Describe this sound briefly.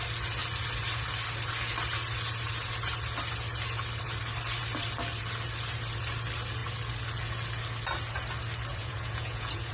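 Marinated chicken pieces sizzling steadily as they fry in a nonstick pan. A spatula stirs and turns them, with a few sharp clicks and scrapes against the pan.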